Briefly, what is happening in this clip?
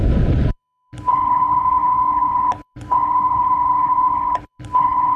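Censor bleep.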